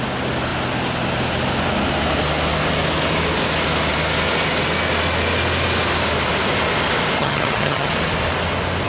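A heavy truck's engine running with a low steady hum as it drives through deep floodwater, with the rushing splash of water thrown up by its wheels; it is loudest around the middle as the truck passes close by.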